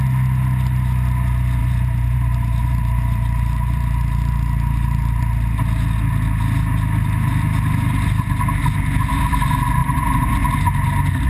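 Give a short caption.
Engine and road noise of the vehicle carrying the camera, running steadily along an open road.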